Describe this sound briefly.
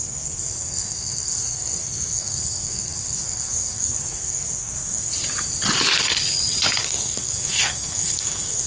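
Insects calling in a steady, high-pitched chorus.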